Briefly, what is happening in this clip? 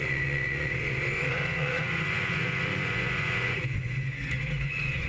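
BriSCA F1 stock car's V8 engine at racing revs, heard from on board.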